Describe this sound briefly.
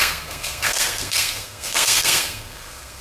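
Black plastic crate being handled and set down on a hard stone floor: a series of about nine sharp plastic clacks and rattles at uneven intervals.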